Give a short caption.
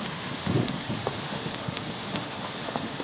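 Steady wind noise buffeting the microphone, with scattered crunching footsteps on gravel and broken asphalt.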